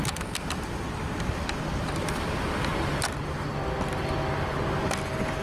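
Freight train cars of tank cars and covered hoppers rolling on the rails: a steady rumble with scattered sharp clicks. A faint steady whine joins about three and a half seconds in.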